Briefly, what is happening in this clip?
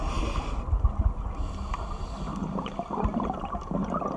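Scuba diver breathing through a regulator underwater.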